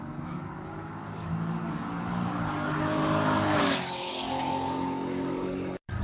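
A car's engine accelerating down the drag strip, growing louder as it approaches and passes close about three and a half seconds in, its pitch dropping as it goes by. After a short break near the end, another car's engine revs up and down.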